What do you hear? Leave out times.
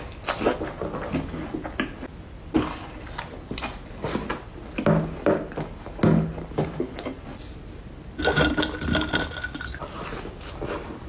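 Close-miked eating: bites and wet chewing of soft, frosted desserts and sauce-dipped food, with irregular sharp mouth clicks and smacks.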